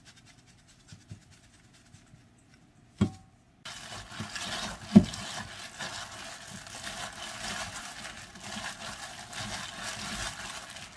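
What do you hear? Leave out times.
A plastic bag worn over a hand crinkling steadily as it kneads a ground-meat and chopped-vegetable mixture in a stainless steel bowl, with occasional thumps.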